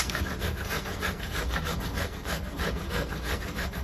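A zucchini being grated by hand on a stainless steel box grater, in a quick, even run of scraping strokes.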